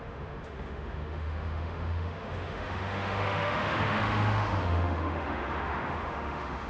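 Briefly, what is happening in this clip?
Street traffic beside the pavement.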